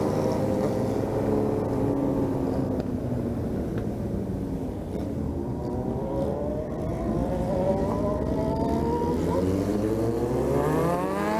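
Yamaha XJ6 inline-four motorcycle engine running through an open, de-baffled exhaust while riding. The engine note eases down early on, then climbs steadily as the bike accelerates hard over the last few seconds.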